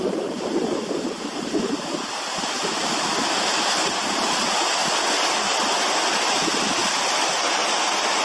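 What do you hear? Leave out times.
Water of a partly frozen waterfall pouring steadily over rock into an icy pool, a continuous rush of falling water.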